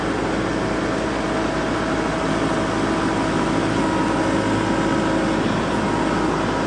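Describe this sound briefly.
Kubota MX5400 tractor running steadily as it drags a land plane over gravel, giving a constant mechanical drone with a few held tones.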